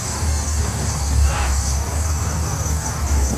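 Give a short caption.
Steady high-pitched chirring of insects, with a low rumble underneath.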